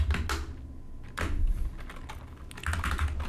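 Typing on a computer keyboard: irregular key clicks, pausing briefly in the middle, then a quicker run of strokes near the end.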